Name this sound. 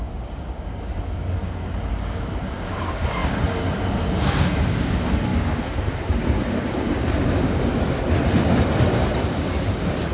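freight train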